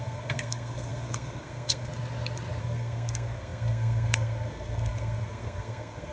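Scattered light clicks and taps from hands handling the phone frame, the replacement LCD panel and a glue tube, about one every second, over a low steady hum.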